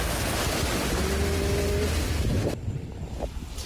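Muddy water splashing up from the front tyre of a 4x4 driving through a flooded stretch of dirt track, over the low steady drone of its engine. The splashing stops abruptly about two and a half seconds in, leaving the engine drone.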